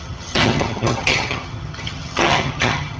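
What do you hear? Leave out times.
Plastic toys being handled and set down on a tabletop: about five sharp knocks and taps.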